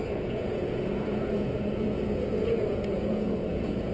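Steady rumble with a low hum from the all-terrain robot vehicle moving along a hard walkway floor.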